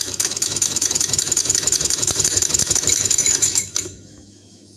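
Domestic sewing machine stitching a seam, running steadily with a rapid, even ticking of the needle. It stops about four seconds in.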